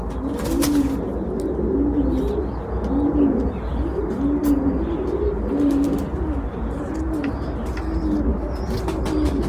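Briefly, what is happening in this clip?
Domestic pigeons in a breeding loft cooing, many low arched coos overlapping one after another.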